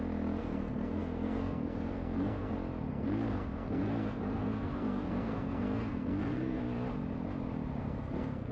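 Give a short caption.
Dirt bike engine heard from a helmet-mounted camera while riding a dirt trail.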